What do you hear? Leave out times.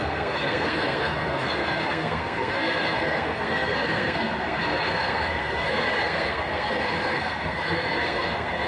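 Freight train of BOBYN hopper wagons rolling past at close range: a steady rumble of steel wheels on rail, with a high, wavering squeal from the wheels.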